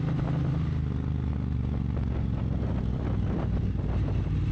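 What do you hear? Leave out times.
Triumph Bonneville Bobber's 1200 cc parallel-twin engine running steadily while the bike is ridden, its engine note shifting several times.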